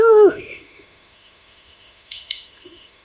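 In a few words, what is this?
wailing cries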